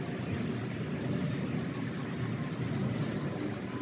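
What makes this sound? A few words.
songbird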